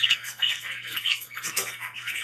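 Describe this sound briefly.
Pet budgerigars warbling and chattering without pause.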